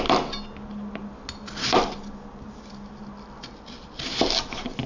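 Kitchen knife cutting raw potato into cubes on a cutting board: a handful of short, sharp knocks of the blade meeting the board, the loudest about two seconds in, over a faint low hum.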